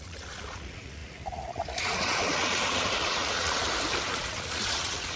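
Small sea waves washing over shoreline rocks and kelp, louder from about one and a half seconds in and then slowly easing.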